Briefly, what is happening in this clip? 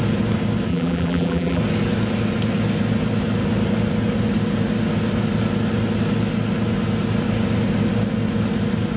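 Boat engine running steadily: a continuous low drone with a few steady hum tones over a wash of noise.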